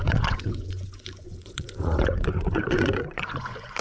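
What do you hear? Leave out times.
Muffled underwater sound picked up by a submerged camera: uneven swishing and gurgling of water moving around it.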